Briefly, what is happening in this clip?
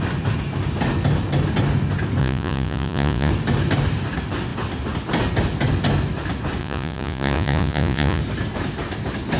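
Coal train hopper cars rolling past over a steel railway bridge: steel wheels clattering over the rail joints in a steady clickety-clack over a continuous low rumble.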